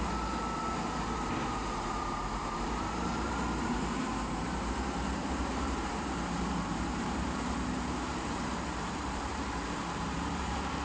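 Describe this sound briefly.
Class 165 diesel multiple unit running steadily at the station platform.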